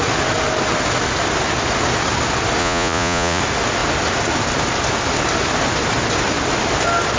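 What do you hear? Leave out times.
Steady rain, an even hiss.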